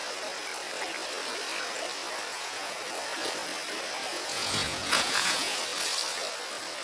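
Steady rush of shallow river water, with one louder splash about four and a half seconds in as a bucketful of water is thrown over a pickup truck.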